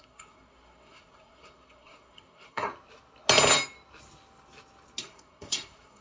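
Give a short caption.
Utensils clinking and scraping against a salad bowl.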